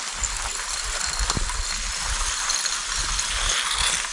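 Green gill net and its lines sliding over the ice edge and down into the slushy water of an ice-fishing slot: a steady hiss with a few light clicks.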